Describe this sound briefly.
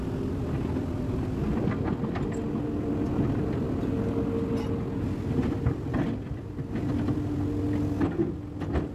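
JCB 3DX backhoe loader's diesel engine running.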